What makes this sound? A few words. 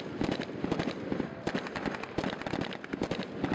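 gunfire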